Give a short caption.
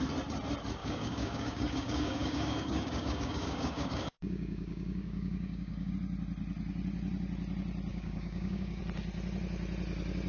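Turbocharged flat-six of a Kremer Porsche race car running at a fast, pulsing idle.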